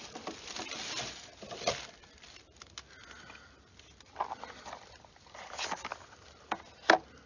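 A cardboard ammunition box rustled and scuffed as it is handled next to a chronograph on a wooden stand. Near the end comes a sharp knock as the box is set down on the wood.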